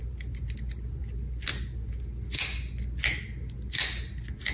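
Folding knife with a crossbar-style lock being opened and closed by hand: a string of sharp metallic clicks, five loud ones under a second apart from about one and a half seconds in, as the blade swings and the lock bar snaps into place.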